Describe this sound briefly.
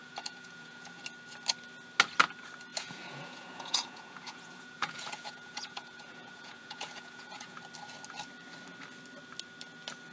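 Irregular small clicks, taps and rustles from hands and a thin metal probe handling an image intensifier tube assembly, its wires and its metal foil shield.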